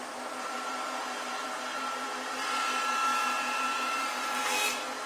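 Thickness planer running, with a rough-sawn walnut board feeding through its cutterhead. From about two and a half seconds in, the cut gets louder and harsher, peaking just before the end.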